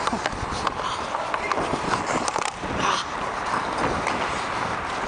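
Hockey skate blades carving and scraping on the ice, with repeated sharp clacks of a hockey stick handling the puck.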